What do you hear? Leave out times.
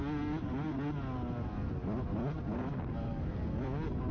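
Yamaha YZ125 two-stroke single-cylinder engine being ridden hard.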